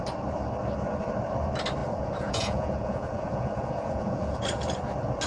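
Steady rushing of a running forge, with about four sharp metal clinks as the hot bar and tools are handled at the vise, the loudest a little over two seconds in.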